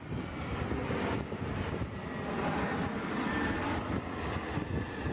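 Bombardier CRJ regional jet's twin rear-mounted General Electric CF34 turbofans passing low overhead on landing approach. A loud, steady jet rush carries a faint high whine through the second half.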